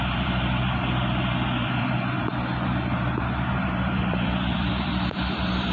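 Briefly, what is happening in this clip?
Diesel railcar train's engines running steadily as it pulls out of the station.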